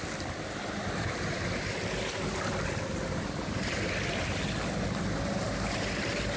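Wind rumbling on the microphone over lapping river water, with a faint steady hum from an approaching car-carrying cable ferry.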